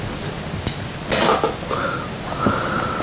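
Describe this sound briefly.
A small cardboard box being handled and opened by hand: scattered light scrapes and taps.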